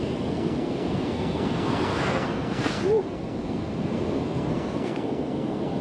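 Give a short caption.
Pacific surf washing and breaking around the wader, a steady rush that swells louder a few times as waves come through, with wind buffeting the microphone.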